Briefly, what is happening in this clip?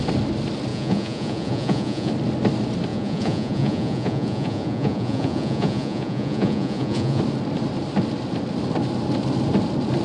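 Heavy rain pounding on a pickup truck's roof and windshield, heard from inside the cab as a loud, steady rush with many small sharp taps, over the low rumble of tyres on the wet highway.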